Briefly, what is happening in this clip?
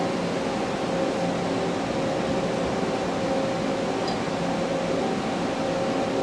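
Doosan PUMA TT1800SY twin-spindle CNC turning center running: a steady mechanical hum with several constant tones over an even hiss.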